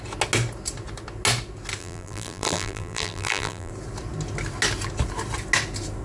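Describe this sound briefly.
Back cover of a Samsung Galaxy Tab S2 being pried off the frame with a thin metal opening tool.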